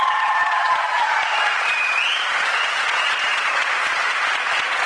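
Audience applauding loudly, with a few high-pitched calls over the clapping.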